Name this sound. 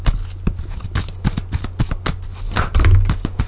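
playing cards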